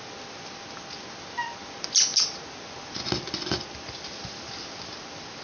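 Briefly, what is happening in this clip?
A rescue kitten giving a couple of short, high mews, among several sharp, loud taps. A faint steady hum underneath.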